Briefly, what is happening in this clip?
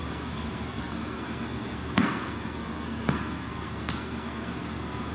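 A ball hitting the rubber floor a few times, each a sharp knock.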